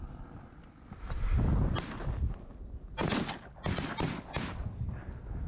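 A volley of shotgun shots at ducks, about five sharp blasts in quick succession over roughly two and a half seconds.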